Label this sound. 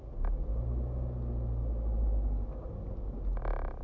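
car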